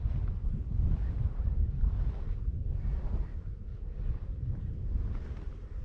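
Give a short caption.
Skis running fast through deep powder snow on a downhill run, a steady rushing hiss in repeated surges, with wind buffeting the microphone.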